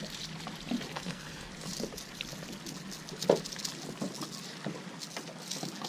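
Water lapping and slapping against the hull of a small fishing boat, with scattered light knocks and one louder knock about three seconds in.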